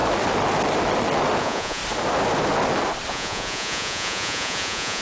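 Steady rushing hiss with no engine or motor tone in it, dropping a little in level about three seconds in.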